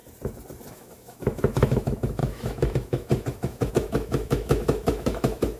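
Cardboard box of dry pancake mix shaken rapidly over a plastic storage container as the powder pours out, in a steady rhythm of about six shakes a second starting about a second in.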